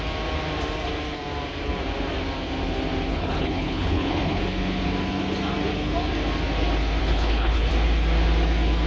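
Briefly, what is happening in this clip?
Volvo B8RLE single-deck bus heard from inside the cabin while driving: its 7.7-litre six-cylinder diesel and drivetrain give a steady low rumble, with whines that rise and fall as the bus speeds up and slows.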